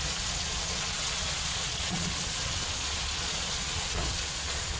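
Curry seasoning paste (onion, tomato, garlic paste, green seasoning and garam masala) sizzling steadily in hot oil in a pot, with a couple of faint knocks about two and four seconds in.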